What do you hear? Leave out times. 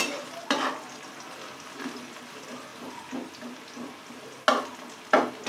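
Sliced onions sizzling in hot oil in a kadai, with a spatula scraping and knocking against the pan at irregular intervals as they are stirred.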